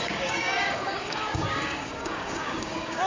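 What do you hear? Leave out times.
Spectators and players at an outdoor volleyball match talking and calling out together, a loose mix of voices, with a few sharp knocks.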